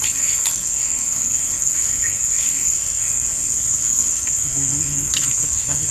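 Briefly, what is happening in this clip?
Steady high-pitched insect chorus, with scattered short knocks and scrapes of a blade cutting fish on a wooden plank.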